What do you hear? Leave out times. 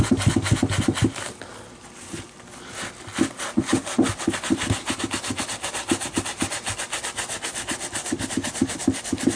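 Fast, short rubbing strokes over the leather of a Zett infielder's baseball glove, buffing it lightly in place of polishing.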